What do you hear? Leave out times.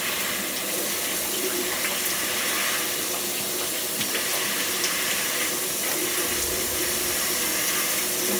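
Bathroom sink tap running steadily, with water splashing as soapy hands wash and rinse over the basin.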